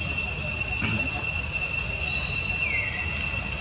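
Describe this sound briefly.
Steady, unbroken high-pitched insect drone, as of crickets or cicadas, over a low rumble.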